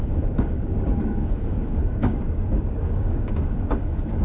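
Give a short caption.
Class 205 'Thumper' diesel-electric multiple unit running along the line: the steady throb of its English Electric diesel engine with the rumble of the wheels. Short sharp clicks come irregularly as the wheels pass over the rail joints.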